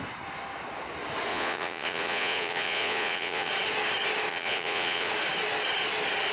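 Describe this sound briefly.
Class 390 Pendolino electric express train passing at speed. The sound grows.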